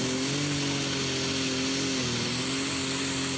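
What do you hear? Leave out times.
Modified pulling tractor's engine running hard under load down the track.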